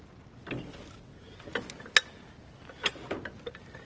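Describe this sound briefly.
Railroad track jack being worked by its long steel handle, its pawl and rack giving sharp metallic clicks at irregular intervals, about eight in all, as the shipping container is lowered onto its pads.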